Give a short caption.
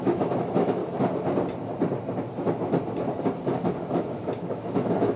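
Kintetsu 8600 series resistance-controlled electric train running, with the steady rumble of wheels on rail and repeated clicks over rail joints.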